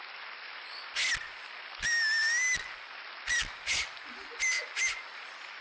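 A string of short, high whistles, about eight, each starting sharply. One is held longer, with a wavering pitch, about two seconds in. They sound over a steady hiss.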